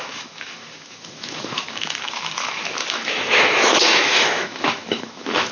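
A bite into a deep-fried chicken burger's crisp breaded coating, with a crackling crunch that builds to a peak about three and a half seconds in. It is followed by several short crunches of chewing.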